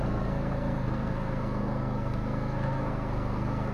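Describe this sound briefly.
Honda Rubicon ATV engine running at low trail speed, its pitch rising and falling gently as the throttle is worked.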